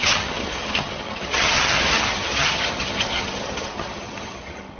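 Kite fabric rustling as it is handled and smoothed flat by hand, with a few light clicks, the loudest rustle about a second and a half to two seconds in.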